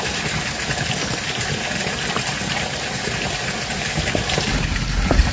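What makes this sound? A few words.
running water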